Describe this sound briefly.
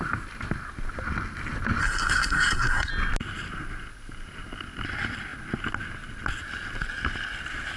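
A black sled loaded with buckets and fishing rods dragged over snow: the runners scrape while the gear knocks and rattles.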